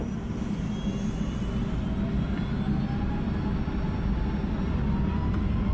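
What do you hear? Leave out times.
Boeing 757-300 jet engines with a steady low rumble.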